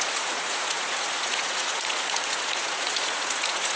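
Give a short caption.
Rain falling steadily and hard during a thunderstorm, with a dense ticking of individual drops close by; no thunder is heard.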